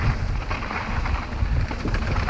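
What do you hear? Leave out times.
Wind buffeting the microphone of a camera on a mountain bike riding a dirt singletrack, over the rumble of tyres on dirt and frequent short knocks and rattles as the bike goes over bumps.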